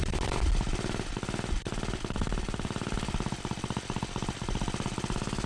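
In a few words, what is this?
RC car engine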